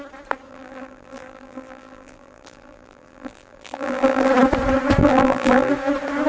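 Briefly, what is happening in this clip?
Honeybees buzzing around an open hive.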